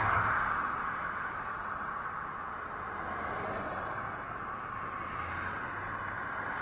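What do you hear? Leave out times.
Road traffic on a multi-lane boulevard: a steady wash of passing cars.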